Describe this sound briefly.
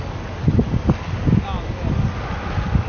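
Wind and small waves washing on the beach make a steady rushing noise.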